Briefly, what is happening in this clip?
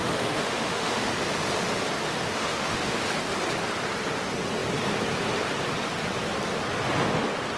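Sea surf washing and breaking among boulders on a rocky shore.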